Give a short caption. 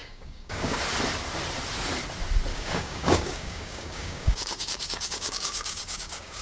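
Clothing fabric rubbing and rustling as a shirt is pulled on and adjusted, opening with a sharp knock.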